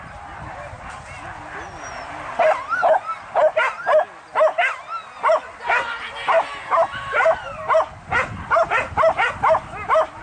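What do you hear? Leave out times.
Hunting dogs barking and yelping rapidly and without pause, several voices overlapping, as the pack works a wild boar hunt.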